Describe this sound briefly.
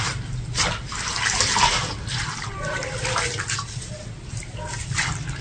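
Water splashing and running in several swells, with drips and small knocks between: hands rinsing fresh greens in water.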